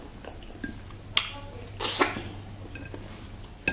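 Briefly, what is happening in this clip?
Close-up mouth sounds of someone eating meat and okro soup with her fingers: wet smacking and chewing clicks.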